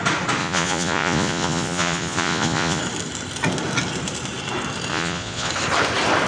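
Chickpea machine with a gear-driven wire-mesh drum, clattering with irregular clicks and knocks over a steady noise.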